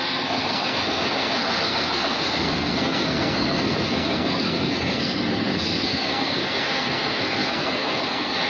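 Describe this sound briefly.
Autorack freight cars rolling past close by at speed: a steady, loud rumble and clatter of steel wheels on the rails.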